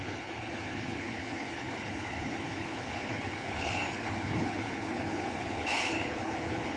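Mizushima Rinkai Railway MRT300 diesel railcar pulling into a station, its running noise slowly growing louder as it nears. Two brief high squeals from the braking train come about three and a half and five and a half seconds in, the second louder.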